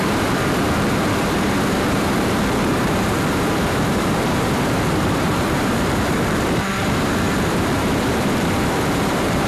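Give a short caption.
Hangar 9 Alpha 60 RC model airplane's motor and propeller running steadily in flight, heard from a camera mounted on the plane, mixed with loud wind rush.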